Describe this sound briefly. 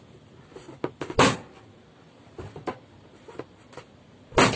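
Blue latex balloons popped one after another with a pin.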